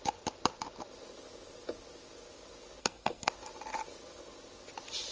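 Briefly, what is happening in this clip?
Hard plastic screw cap and bottle of a one-litre motor oil bottle being handled and the cap screwed back on.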